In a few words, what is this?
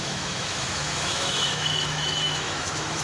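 traffic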